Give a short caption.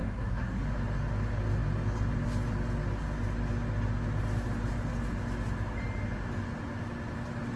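Mitsubishi Crystal Mover light-rail car of the Sengkang LRT running, heard from on board: a steady hum with a few constant tones over a low rumble.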